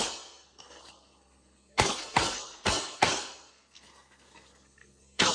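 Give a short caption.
Pistol shots in quick strings.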